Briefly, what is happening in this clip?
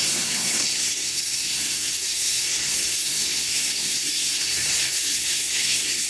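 Freight train of loaded coal hopper cars rolling past, its steel wheels squealing in several high steady tones over the rumble and clatter of the wheels.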